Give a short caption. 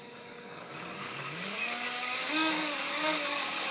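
Countertop blender switched on with a click.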